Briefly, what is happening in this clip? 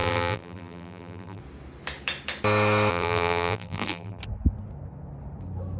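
A small handheld electric tool's motor running with a steady whine in two bursts.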